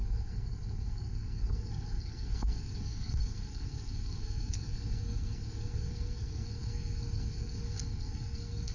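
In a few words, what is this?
seat motor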